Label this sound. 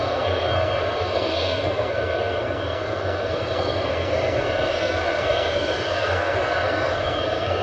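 jet engine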